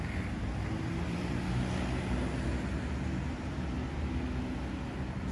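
City street traffic: vehicle engines running and road noise, a steady low hum without pauses.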